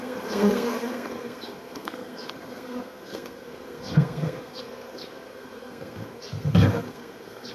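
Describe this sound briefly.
Honeybees buzzing over an open hive, a steady hum with single bees flying close past.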